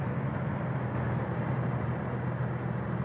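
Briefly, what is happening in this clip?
Balkar B 525 combine harvester running steadily under load as it harvests rice, a constant low engine hum with no change in pace.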